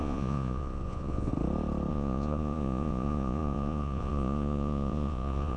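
Yamaha WR450F single-cylinder four-stroke dirt bike engine running at low speed while riding, the revs dropping and picking up again about half a second in, then holding steady.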